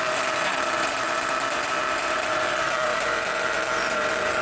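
Nitro-fuelled RC car engine idling steadily at one even pitch while its carburettor needle is being tuned.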